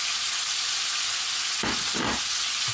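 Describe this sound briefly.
Diced lamb sizzling as it browns in a nonstick frying pan, stirred with a wooden spoon.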